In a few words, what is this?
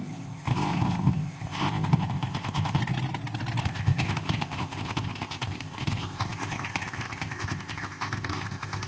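car engine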